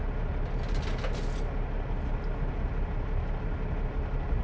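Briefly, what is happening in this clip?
Peterbilt V100 rotator wrecker's diesel engine running steadily, kept running to power the boom hydraulics during the lift.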